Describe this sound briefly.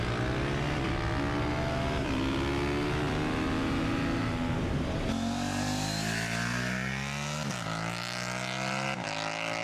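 KTM Duke 790's parallel-twin engine through an aftermarket Austin Racing exhaust, ridden hard: the engine note climbs under throttle and steps as gears change.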